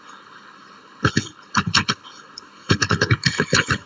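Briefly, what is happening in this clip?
Typing on a computer keyboard: runs of quick keystrokes.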